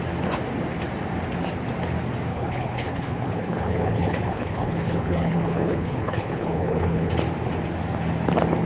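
Steady rain with scattered raindrops tapping close by. A cluster of louder taps comes near the end.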